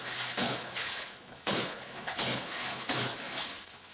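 A man strikes an interior wall again and again with a hand-held tool, each blow a sharp knock as the wall surface breaks open. About five blows come at a steady pace, roughly one every 0.7 seconds.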